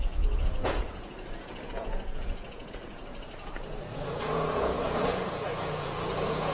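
Bicycle riding over a stone-paved street, heard on its action camera as a low rumble with wind buffeting the microphone, and a sharp knock about half a second in. From about halfway, people's voices are heard in the street.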